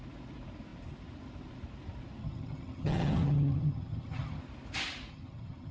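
Two sudden bangs over a steady low rumble. The first, about two and a half seconds in, is the loudest and dies away over about a second. A shorter, sharper one follows about two seconds later.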